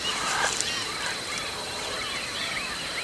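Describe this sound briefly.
Many small birds chirping and twittering together, with a faint steady high whine underneath.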